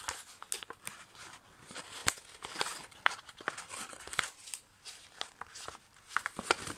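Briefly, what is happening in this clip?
A sheet of A5 copy paper being folded and pressed by hand into a paper airplane.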